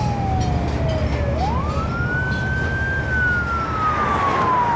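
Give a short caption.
Emergency-vehicle siren wailing slowly over a low, steady city traffic rumble.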